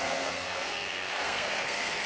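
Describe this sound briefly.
A pack of small historic single-seater racing cars going by together, many engines running at high revs at once, their tones sliding up and down as the cars pass and change speed.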